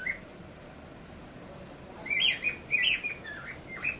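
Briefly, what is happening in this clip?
Pet parrots calling.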